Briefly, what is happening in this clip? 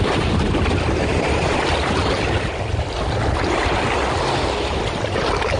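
Wind buffeting the microphone over waves of the Kama River washing against the shore, with a few short, sharp sounds standing out.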